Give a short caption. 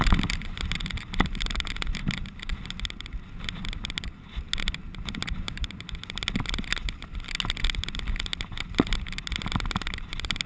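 Mountain bike descending dirt singletrack: tyres rolling over the earth trail with a low rumble, and the bike clattering and knocking over bumps.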